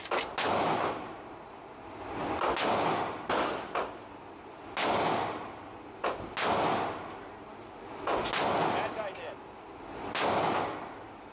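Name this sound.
shotgun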